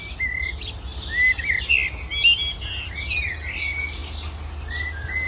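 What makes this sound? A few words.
songbird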